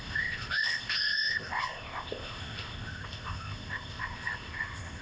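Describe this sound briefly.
Newborn puppies whimpering and squealing.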